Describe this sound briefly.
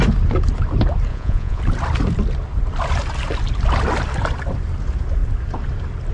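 Sea water lapping and slapping against the hull of a small fishing boat, coming in short splashy bursts over a steady low rumble, with scattered light knocks and clicks.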